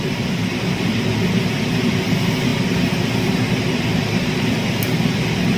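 Steady hiss with a low hum of room background noise, under faint handling of satin cloth as it is folded into pleats. A faint tick about five seconds in.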